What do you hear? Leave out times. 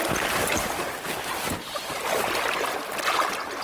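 River water rushing and splashing, with scattered short sharp splashes and knocks.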